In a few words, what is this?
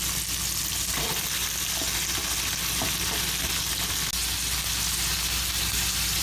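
frying food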